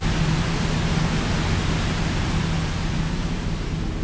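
Steady rushing of a forest stream's flowing water, cutting in suddenly out of dead silence just after the start.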